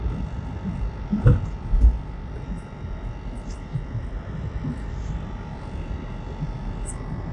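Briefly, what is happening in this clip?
Car interior noise while driving: a steady low road and engine rumble with a faint constant hum. A few low thumps.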